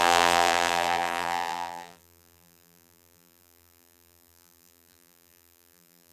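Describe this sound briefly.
Motor-driven polishing wheel spinning with the steel cleaver blade held against it.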